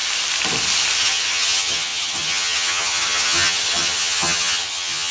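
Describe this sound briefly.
Raw boneless chicken pieces sizzling in hot oil in a nonstick frying pan, with a steady hiss, while a wooden spatula stirs them, scraping and knocking against the pan now and then.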